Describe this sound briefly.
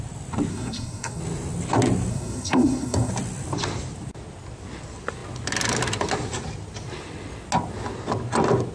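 Hand socket ratchet clicking in quick bursts as it turns a bolt.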